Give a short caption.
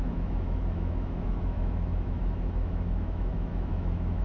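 Onboard noise of a GWR Class 166 Turbo diesel multiple unit under way: a steady low drone from its underfloor diesel engines, with running noise from the wheels on the track.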